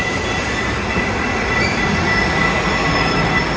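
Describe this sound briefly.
Metra bilevel commuter train arriving at a station.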